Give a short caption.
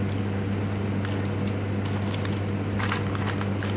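Steady low machine hum.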